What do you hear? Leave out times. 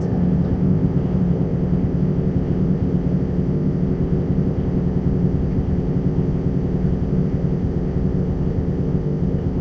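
Steady low hum inside the cabin of a Boeing 787 airliner standing still at the gate, even throughout.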